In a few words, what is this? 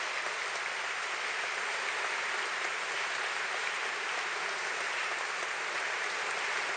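applause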